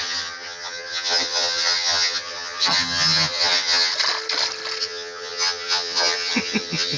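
Irregular clicks and knocks of fishing rods and reels being handled against a wooden outrigger boat, with one sharp knock about two and a half seconds in. A faint steady hum runs through the second half.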